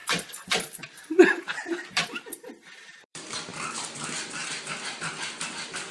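A dog's claws clicking and tapping on wooden stair treads as it comes down the stairs, with a brief whimper about a second in. After a sudden cut, a steady hiss with faint taps as a pug climbs stairs.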